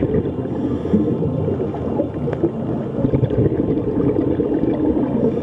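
Underwater ambient noise as picked up by the filming camera: a dense, low, muffled water sound with scattered faint clicks.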